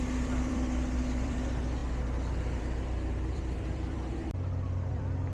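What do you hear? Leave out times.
City traffic: vehicle engines running steadily with a low hum.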